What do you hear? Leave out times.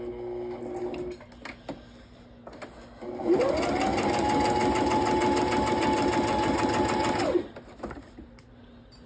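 Electric sewing machine stitching through paper in two runs, the motor whirring up to speed each time.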